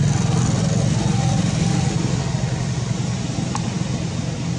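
An engine running steadily with a low hum, easing off slightly, and a single sharp click nearly four seconds in.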